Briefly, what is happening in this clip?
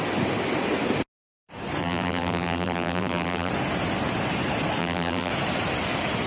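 Muddy floodwater rushing past as a steady, even noise.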